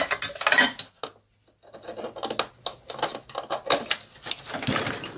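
Clicks and rattles of a plastic magnifying-lamp housing and its loose wiring being handled, dense for about the first second, then a short pause and softer scattered clicks.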